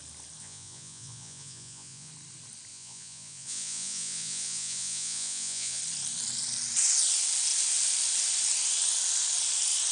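Flour-coated chicken pieces deep-frying in hot oil, sizzling. The sizzle is faint at first, then jumps sharply louder in two sudden steps, about three and a half and about six and a half seconds in.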